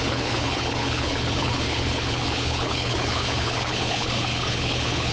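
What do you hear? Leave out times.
Potato sticks deep-frying in a pan of hot oil, sizzling and bubbling steadily, with a low steady hum underneath.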